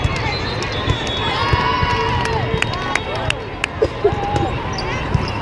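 Volleyball rally in an echoing arena: sharp smacks of the ball being hit, four in quick succession about halfway through, over crowd and player voices, with a long drawn-out shout just before them.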